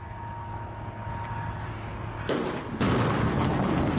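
Explosive demolition charges going off on a harbour container crane: a sharp bang about two and a half seconds in, then a louder blast half a second later, followed by continuing heavy noise.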